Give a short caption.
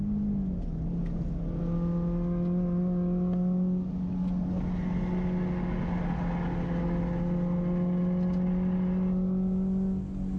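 Honda S2000's inline-four engine pulling hard under acceleration on track, heard from inside the cabin.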